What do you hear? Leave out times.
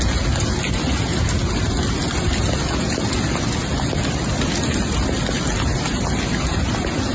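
Steady hiss and patter of freezing rain.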